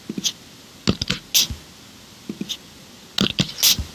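Scattered computer keyboard keystrokes and clicks in small groups of two or three, as short edits are typed into code.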